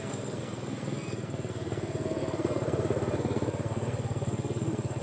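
A small engine running with a rapid, even pulse. It swells in level about halfway through.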